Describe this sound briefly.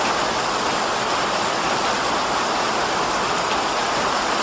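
Powerful rain on a tin roof, a loud, steady, unbroken rush of water.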